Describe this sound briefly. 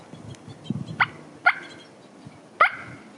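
Turkey calls.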